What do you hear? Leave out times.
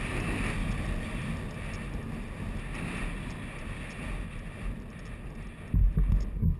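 Wind buffeting the microphone of an action camera worn by a horse rider, a steady rumbling rush, with irregular low thuds from the horse's movement underneath.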